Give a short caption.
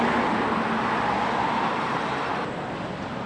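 Road traffic on a street: vehicles passing.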